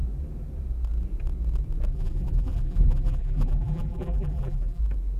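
Steady low rumble of a car's engine and tyres heard from inside the cabin while driving in traffic.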